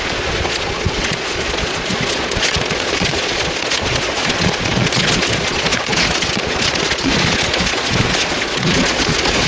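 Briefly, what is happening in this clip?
Dog sled travelling over snow: a steady crackling, crunching hiss of the runners and the team's paws on the snow.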